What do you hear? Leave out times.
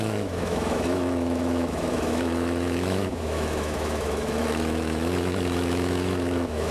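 VW Beetle off-road cars' air-cooled flat-four engines running while driving over desert dirt, with wind and road noise.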